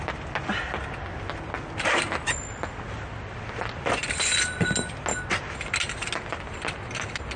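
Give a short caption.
Thin aluminium rods of a folding stand clicking and clinking against each other as they are unfolded and fitted together.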